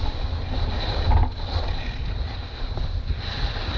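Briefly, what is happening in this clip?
Wind rumbling and buffeting on a body-worn action camera's microphone during a fast ski descent, with skis scraping and hissing over the snow in irregular strokes.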